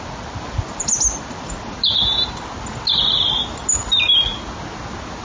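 Eurasian blackbirds calling at dusk: a few thin, high calls starting about half a second in, then three slightly lower notes spaced about a second apart.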